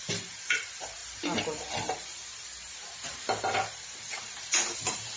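Chopped onions, tomatoes and green chillies sizzling in a kadai over a gas flame, with a ladle scraping and clattering against the pan in irregular strokes as the mix is stirred.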